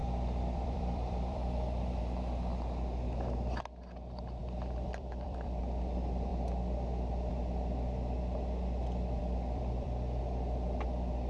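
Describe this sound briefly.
The steady, loud drone of a Bombardier Dash 8-100's twin turboprop engines and propellers in cruise, heard inside the cockpit, with a low hum and several constant tones.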